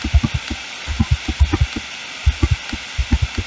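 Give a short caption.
Computer keyboard keys tapped over and over in quick, uneven runs of short, dull clicks: the Ctrl+Z undo shortcut pressed repeatedly.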